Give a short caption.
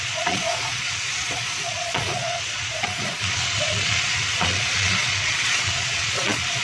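Vegetables and meatballs sizzling in oil in a wok while a wooden spatula stirs them, knocking and scraping against the pan at irregular intervals. They are being stir-fried until half-cooked.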